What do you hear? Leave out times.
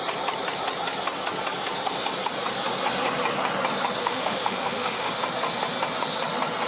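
Herb cutting machine running steadily: a rapid, even ticking over a steady hiss.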